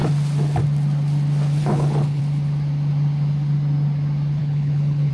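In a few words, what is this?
hum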